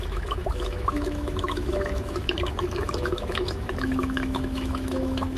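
Liquor glugging out of two upturned 1.8-litre plastic bottles into a large jar. The bubbling gurgle is broken by short hollow tones that shift in pitch as air rises into the bottles.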